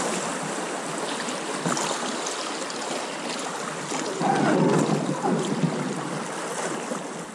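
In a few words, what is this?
river water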